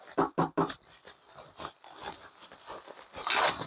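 Bubble wrap crinkling and rustling as it is handled and pulled open by hand, in irregular bursts, loudest near the end.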